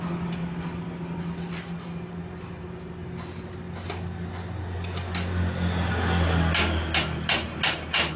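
Sharp metallic clicks from the steel mechanism of a homemade rice transplanter being worked by hand, starting about six and a half seconds in and coming about three a second, over a steady low hum.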